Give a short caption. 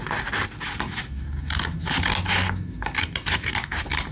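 Small red-handled scissors snipping through a sheet of paper, a steady run of short cuts one after another.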